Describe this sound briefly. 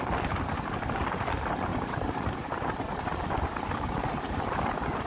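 ATV engine running while riding, with wind on the microphone.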